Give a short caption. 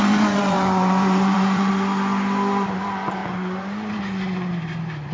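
Renault Clio hillclimb car's engine at high revs, passing at full attack.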